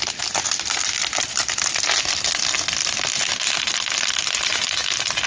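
Dry grass and brush burning, a dense irregular crackle of many small snaps and pops.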